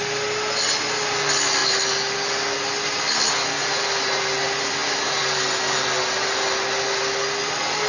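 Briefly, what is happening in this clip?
Corded WORX WG896 electric edger.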